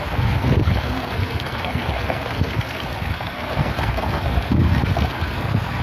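Wind buffeting the microphone outdoors: irregular low rumbling gusts over a steady hiss, with a stronger gust near the end.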